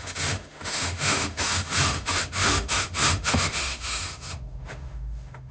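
Craftsman handsaw cutting through a soft insulating firebrick (IFB 2300): quick rasping back-and-forth strokes, pausing about four and a half seconds in and starting again near the end.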